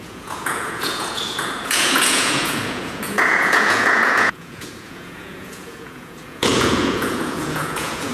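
A table tennis ball pinging off the rackets and the table in a rally. After a quiet pause of about two seconds, the sound picks up again with the next rally.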